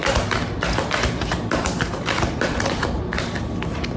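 Deck of tarot cards being shuffled by hand: a quick, irregular run of light card clicks and slaps that thins out near the end.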